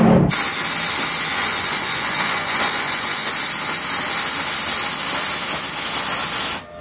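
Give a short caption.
A wire-feed (MIG) welding arc on the smoker's 1/4-inch steel.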